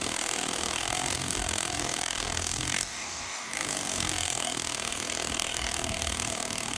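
Cordless rotary hammer drilling a hole through a brick wall, running steadily with one brief let-up near the middle. To the person watching it sounds like its battery is dying.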